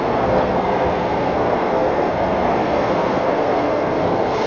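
Hong Kong MTR Island Line M-Train running through an underground station at speed without stopping, a steady running noise of wheels on rails and traction motors heard from behind the platform screen doors.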